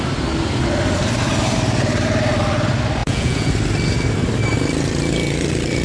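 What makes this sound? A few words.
motorbike traffic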